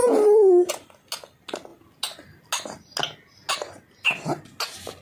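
A baby gives a short voiced sound that wavers and falls in pitch, then makes a run of short, sharp mouth clicks, about two a second.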